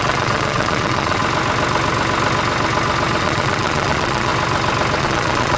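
Small electric motor of a toy tractor running steadily with a fast, even rattle.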